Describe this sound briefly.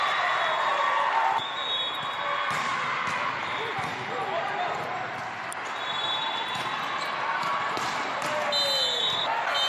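Busy indoor volleyball hall: many voices chattering and calling across the courts, short high sneaker squeaks on the sport-court floor, and volleyballs being hit and bouncing, all echoing in the large hall.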